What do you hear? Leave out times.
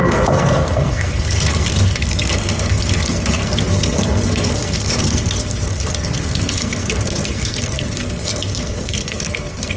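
A tap running into a sink, a steady rush of water.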